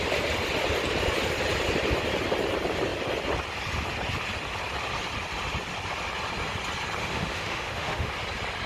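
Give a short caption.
A freight train of rail tank wagons rolling steadily past, its wheels making a continuous rumble on the rails with scattered clicks.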